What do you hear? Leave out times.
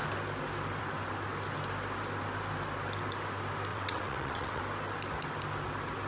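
Light plastic clicks and taps as a small plastic toy swing is picked up and handled.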